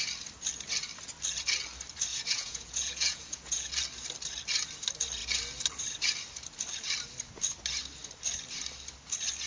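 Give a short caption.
Light metal clinking and rattling from bicycle parts being handled while a tyre is re-seated and re-inflated.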